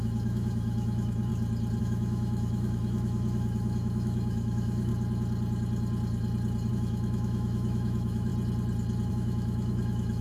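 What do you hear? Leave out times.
Ford Ranger's 3.0 L V6 running on newly fitted JBA headers.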